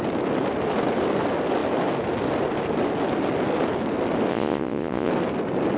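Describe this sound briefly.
Airbus A310-325's Pratt & Whitney turbofan engines running at low taxi power, a steady rushing noise, mixed with wind buffeting the microphone.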